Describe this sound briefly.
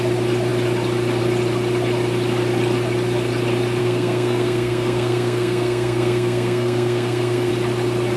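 Aquarium pump running with a steady hum and an even hiss.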